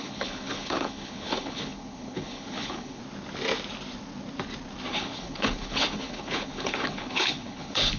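Cardboard and plastic toy packaging of a boxed action figure being handled with gloved hands: scattered taps, clicks and rustles, more frequent from about five and a half seconds in, with the loudest near the end.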